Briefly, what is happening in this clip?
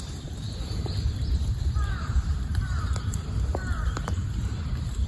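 Outdoor pond-side ambience.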